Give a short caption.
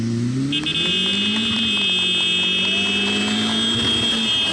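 Off-road rally 4x4's engine revving as it pulls away on dirt.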